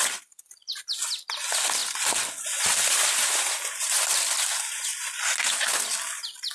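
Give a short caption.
Corn plants rustling and crackling as someone pushes through them, leaves scraping and stalks snapping. There are several sharp snaps.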